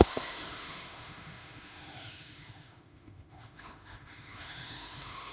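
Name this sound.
RC car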